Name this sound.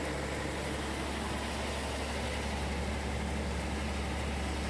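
sawmill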